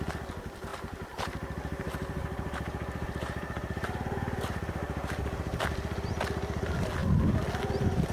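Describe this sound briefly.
Vehicle engine running as it drives along a rough dirt track, with scattered knocks and rattles from the bumpy ride.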